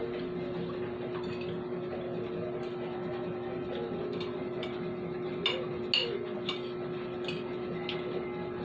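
Eating by hand at a table: a few short clicks and smacks from mouth and plate, mostly between about four and seven seconds in, over a steady background hum.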